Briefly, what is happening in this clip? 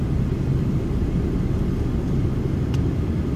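Steady drone of a jet airliner's cabin in flight: engine and rushing air, mostly a deep rumble with a fainter hiss above it.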